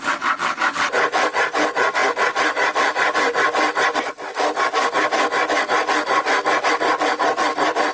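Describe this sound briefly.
Saw cutting through wood in rapid, even back-and-forth strokes.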